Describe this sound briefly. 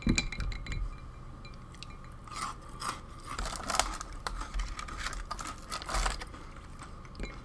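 A person chewing and crunching water-dunked Oreo cookies, in several spells of chewing with quieter pauses between.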